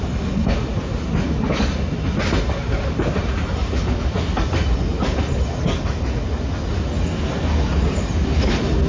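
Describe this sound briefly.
Steam-hauled heritage passenger carriages rolling along the line: a steady low rumble with irregular sharp clicks of the wheels over the rail joints, heard from beside the carriage.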